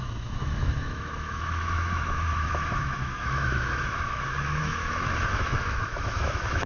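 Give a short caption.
KTM 350 EXC-F four-stroke single-cylinder enduro bike engine running on a rough trail, rising and easing off with the throttle and dropping away briefly a few times, with the bike knocking and rattling over bumps and wind on the microphone.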